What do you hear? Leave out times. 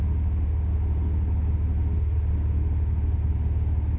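Marine diesel engine running steadily: a low, even drone with a faint hum above it that does not change.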